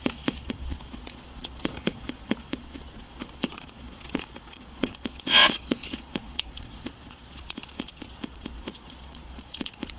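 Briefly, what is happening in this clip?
Brown paper being folded and creased by hand: irregular soft crinkles and rustles.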